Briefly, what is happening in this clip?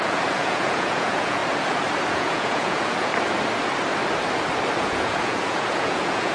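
Steady, even rushing noise with no distinct events, like running water or wind.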